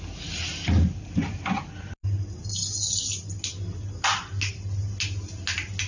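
Oil heating in a hot, nearly empty wok (kadai), crackling with sharp pops through the second half over a steady low hum. A single knock comes about half a second in.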